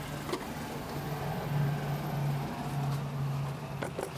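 A steady low hum, with a sharp click about half a second in and two more close together near the end as the plastic intercooler hose pieces are pulled apart by hand.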